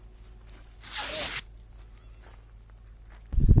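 A short burst of dry rustling and crackling, about half a second long, about a second in: dry grass and crop stalks crushed underfoot as someone climbs down into a ditch. A voice starts talking near the end.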